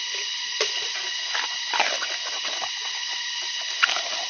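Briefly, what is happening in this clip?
Bamboo shoot sheaths being peeled off by hand.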